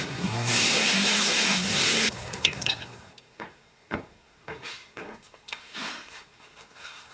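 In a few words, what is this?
bench buffer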